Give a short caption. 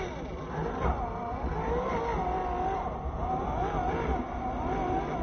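Drive motor and gears of a 1:10 scale RC off-road car whining, the pitch rising and falling as the throttle changes while it climbs over dirt mounds, over a low rumble.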